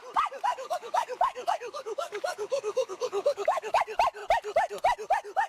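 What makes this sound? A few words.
animal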